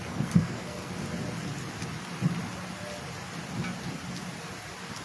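Steady rain falling on grass, with a few soft low thumps, the loudest about half a second in.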